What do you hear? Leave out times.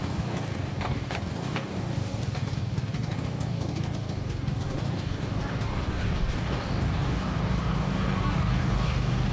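Small motor scooter engine running as it is ridden.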